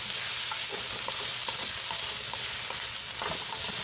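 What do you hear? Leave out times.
Chopped onion, green capsicum and garlic sizzling in hot oil in a wok while being stirred with a wooden spoon.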